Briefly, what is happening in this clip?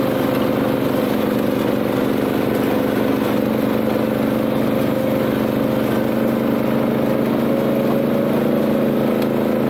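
BCS 740 two-wheel tractor's Honda GX390 single-cylinder petrol engine running steadily at working speed while it drives a flail mower.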